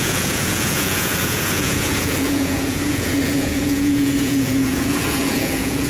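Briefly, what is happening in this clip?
A train passing on the neighbouring track through a track-renewal worksite, giving a steady, loud rumble.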